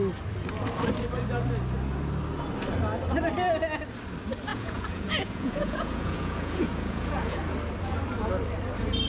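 Background chatter of several people talking at once, over a steady low rumble.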